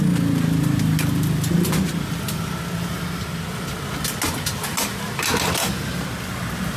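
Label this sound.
stretcher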